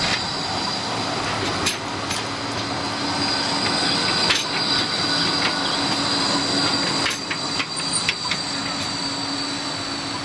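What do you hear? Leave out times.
Gold Coast G:link Bombardier Flexity 2 light-rail tram passing close by. It runs with a steady low hum and a high whine, and its wheels click sharply on the rails several times.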